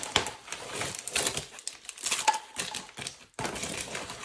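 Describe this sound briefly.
A package being opened by hand: packaging rustling and crinkling, with irregular clicks and taps.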